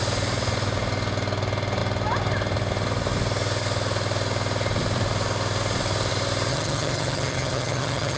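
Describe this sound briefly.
Gas engine of a Norwood LM29 portable band sawmill running steadily, without revving. Its throttle cable needs adjusting.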